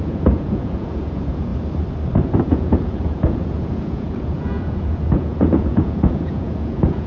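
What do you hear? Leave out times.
Distant aerial fireworks bursting: about a dozen irregular booms and cracks, several in quick clusters, over a steady low rumble.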